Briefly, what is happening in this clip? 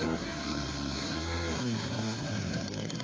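Mitsubishi TL23 two-stroke brush cutter engine running, its throttle worked by hand at the carburettor.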